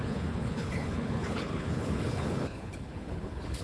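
Restaurant background noise: a steady low rumble that drops in level about two-thirds of the way through, with one light clink near the end.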